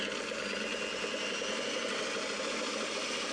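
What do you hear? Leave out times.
Electric mixer running with a steady motor whine, its beaters whipping a cooled sugar, water and gelatine syrup into marshmallow.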